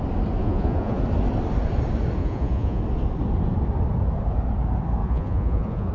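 Steady low rumbling outdoor background noise, with a few faint ticks about five and a half seconds in.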